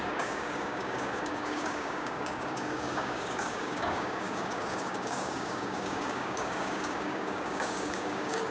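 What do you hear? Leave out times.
Heavy-duty face lathe running as it turns a large rotor shaft: an even mechanical running noise with a steady hum, broken by occasional sharp clicks.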